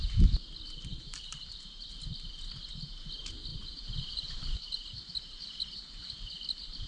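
Insects chirping steadily in a high, even rhythm, about three chirps a second over a continuous fast trill. A low thump sounds about half a second in.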